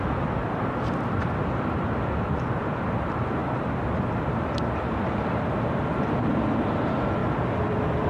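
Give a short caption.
KLW NZE15B genset diesel locomotive running steadily as it moves through the rail yard.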